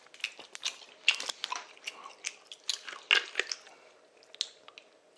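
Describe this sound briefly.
Plastic water bottle crackling and clicking as it is handled and its cap twisted open.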